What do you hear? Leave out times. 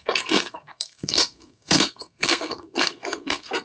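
Close-miked crunching and chewing of pickled yellow radish (danmuji), with many quick crisp crunches in a row.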